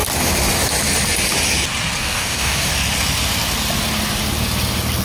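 Toyota 4Runner SUV driving by slowly on a paved road: low engine hum with tyre noise that swells as it approaches. The sound drops abruptly about one and a half seconds in, leaving a steadier low engine hum as the SUV pulls away.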